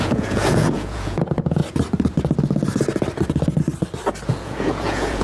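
Cardboard box of a Dyson hair dryer handled close to the microphone: rubbing and scraping of the cardboard, with a fast run of scratchy strokes in the middle.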